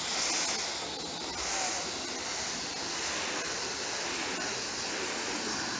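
2000 PSI pressure washer jet spraying steadily onto a concrete floor, a continuous hissing rush of water rinsing the cleaned patch.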